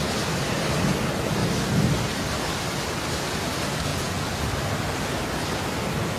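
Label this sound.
thunderstorm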